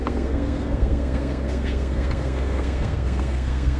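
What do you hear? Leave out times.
Wind buffeting a camera microphone as a skier glides downhill through fresh snow.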